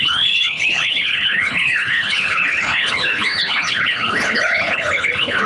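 White-rumped shama (murai batu) singing: fast, varied whistles, chirps and trills with no pauses, overlapping with the songs of other caged contest birds.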